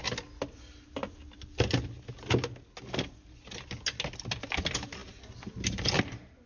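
A run of irregular clicks and knocks from things being handled, over a low steady hum.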